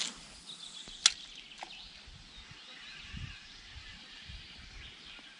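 A spinning rod being cast: a quick swish of the rod through the air at the start, then a single sharp click about a second later. Birds chirp faintly in the background.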